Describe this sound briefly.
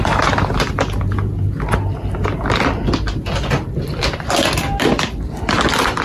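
Foil balloons crinkling and rustling in irregular bursts as cats brush and push against them.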